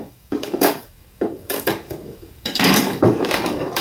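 Short scratching clicks as a knife slits tape on a clear plastic blister tray, then louder crinkling and crackling of the stiff plastic tray being handled and pried open from about two-thirds in.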